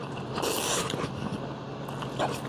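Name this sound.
noodle slurping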